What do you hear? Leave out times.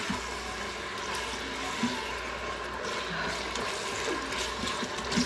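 Sliced onions and minced garlic sizzling in hot olive oil in an Instant Pot's stainless steel inner pot on sauté mode, with a plastic spoon stirring and scraping against the pot and scattered clicks.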